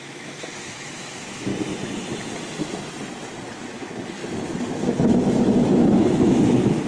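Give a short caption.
Thunder rolling over steady heavy rain.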